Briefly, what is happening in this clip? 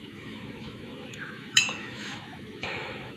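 A paintbrush tapping and clinking against a dish.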